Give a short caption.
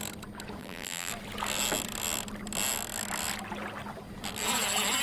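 Avet conventional fishing reel under load from a big hooked shark.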